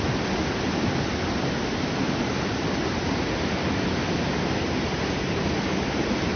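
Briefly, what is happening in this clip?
White water of a fast mountain stream rushing and churning over boulders and small cascades, a loud, steady rush with no letup.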